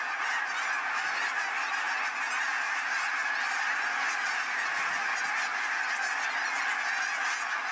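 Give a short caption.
A huge mixed flock of snow geese and Canada geese calling overhead: countless overlapping honks blend into a steady, unbroken din.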